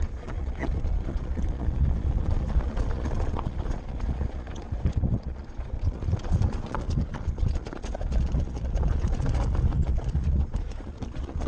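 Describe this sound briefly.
Mountain bike riding down a loose, rocky trail: tyres crunching over stones and the bike rattling, with many irregular knocks and clicks over a steady low rumble.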